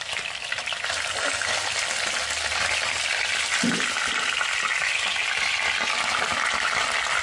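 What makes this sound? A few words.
frying pan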